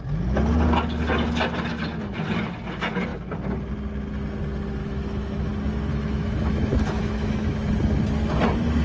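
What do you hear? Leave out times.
A Kubota SVL75-2 compact track loader's 74 hp Kubota diesel engine running.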